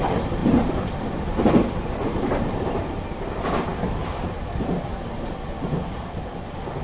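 Nankai electric train running at speed, heard from inside the car: a steady rumble with wheel clacks over rail joints about once a second.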